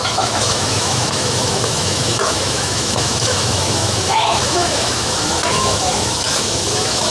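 Palm weevil grubs frying in hot oil in a wok: a steady sizzle as a metal ladle stirs them. A few sharp clicks and pops are scattered through it.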